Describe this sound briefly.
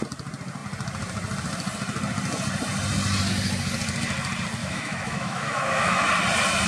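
Highway traffic going by close at hand: engines of buses, trucks and cars with tyre noise on the road, swelling each time a vehicle passes.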